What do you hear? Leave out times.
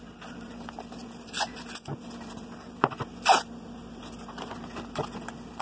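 Blue painter's tape being pulled off the roll in short rasping rips and torn off, with hands handling the tape and board.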